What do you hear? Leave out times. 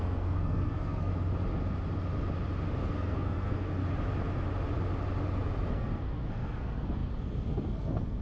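Car driving along a street: steady road and wind noise.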